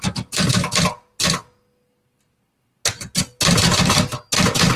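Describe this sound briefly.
Keystrokes of a 1960s Brother Charger 11 manual portable typewriter: runs of rapid typebar strikes broken by a few short pauses.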